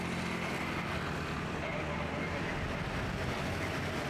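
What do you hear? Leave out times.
Jet airliner engines (a Boeing 777) running at taxi power as it turns onto the runway: a steady rumble with a faint high whine on top.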